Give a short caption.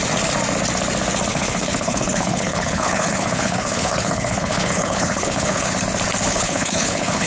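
An engine idling steadily with an even, unchanging hum.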